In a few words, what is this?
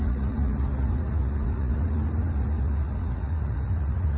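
engine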